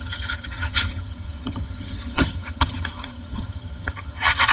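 Cardboard firework boxes being handled and set down, giving a few sharp knocks and taps, the loudest about two and a half seconds in, with light rustling near the end.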